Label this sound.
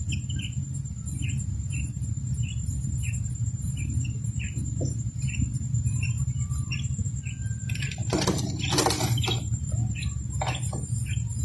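quail chick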